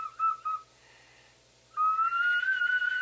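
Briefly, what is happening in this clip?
Iwabue, a Japanese stone whistle blown across a hole in a natural stone.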